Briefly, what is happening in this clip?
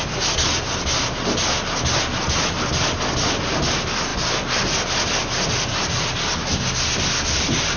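Hand block sanding of epoxy primer on a car hood.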